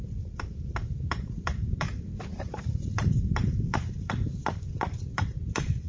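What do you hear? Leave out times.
Hatchet chopping a piece of wood on a log table.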